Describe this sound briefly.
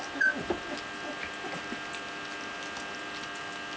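Young Old English Sheepdog puppies giving short, high squeaks and whimpers a handful of times.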